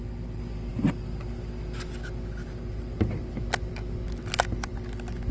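Plastic toy packaging being handled and opened: scattered sharp clicks and crinkles at irregular intervals over a steady low hum.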